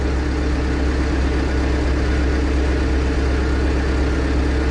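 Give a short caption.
Engine idling with a steady hum.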